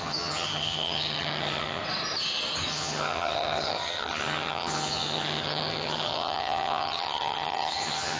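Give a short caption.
Basketball game in a large gym: the ball dribbling and bouncing on the hardwood court, mixed with untranscribed background voices of players and spectators, all echoing in the hall.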